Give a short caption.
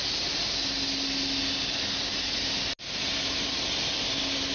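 Large gantry milling machine machining a welded steel machine bed.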